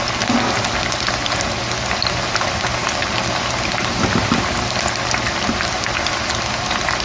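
Batter-coated chicken wings deep-frying in hot oil in a wok over a low flame: a steady sizzle dotted with many small pops and crackles.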